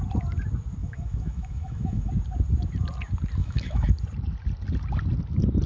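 Shallow seawater sloshing and splashing around a person wading waist-deep, under a heavy rumble of wind buffeting the microphone.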